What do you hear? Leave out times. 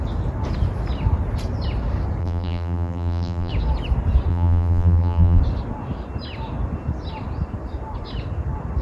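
Small birds chirping, many short high calls scattered throughout, over a low rumble.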